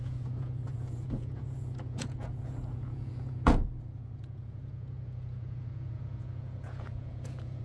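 A Dacia Sandero Stepway's hatchback tailgate is shut about three and a half seconds in, giving a single loud thud. A steady low hum runs underneath.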